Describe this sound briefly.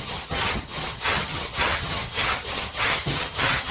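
Stiff-bristled push broom scrubbing a wet wool rug in quick, even back-and-forth strokes, working in an acidic rinse.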